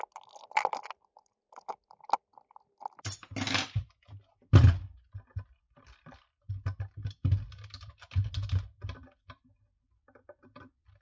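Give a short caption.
Plastic clicks and taps of a 3Dconnexion SpaceMouse Pro being screwed back together and handled on a silicone work mat.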